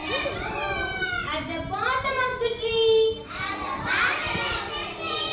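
Young children's voices speaking and chanting, high-pitched and continuous.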